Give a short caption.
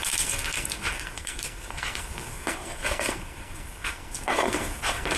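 Paper and plastic packaging crinkling and rustling as a new camcorder is unboxed.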